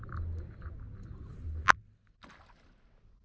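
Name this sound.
water splashing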